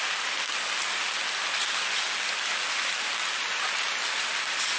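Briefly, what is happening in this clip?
Steady rain falling on a surface, with now and then a sharper single drop hitting close by.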